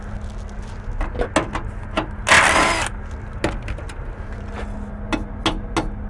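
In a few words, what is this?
impact wrench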